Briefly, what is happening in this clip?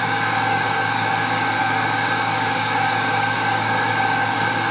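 Steady machine hum with a constant high whine over a hiss, unchanging in pitch and level, like a motor running.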